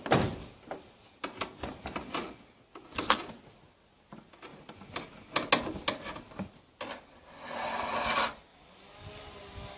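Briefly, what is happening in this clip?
Screwdriver turning out a screw that holds a tumble dryer's thermistor to its metal bracket: irregular clicks, knocks and metal scraping, with a few longer rubbing scrapes.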